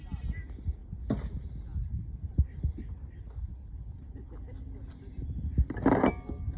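Low rumbling handling noise on a handheld microphone with a few faint clicks and taps while a small fishing jig is taken off the line and handled, then a brief louder burst near the end.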